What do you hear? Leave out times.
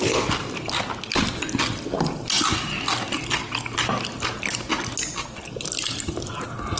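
Eating at a table: chopsticks clicking and tapping against ceramic bowls and plates in short irregular strikes, with wet chewing and slurping from several people.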